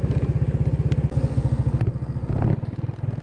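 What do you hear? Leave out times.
Motorcycle engine running steadily while riding along at a constant pace.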